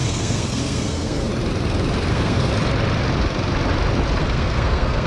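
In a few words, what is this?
kart engine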